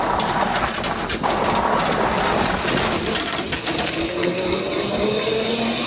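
Golf cart being driven, its motor climbing steadily in pitch as it picks up speed, with clattering and rattling throughout.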